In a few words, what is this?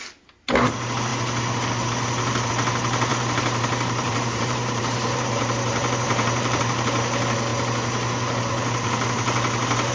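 metal lathe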